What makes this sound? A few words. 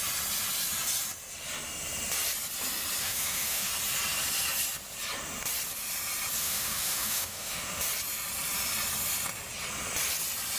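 plasma cutter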